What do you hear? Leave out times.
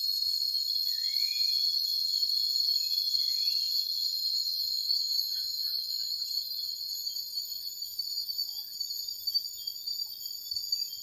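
Night insect chorus: a steady, high-pitched cricket trill.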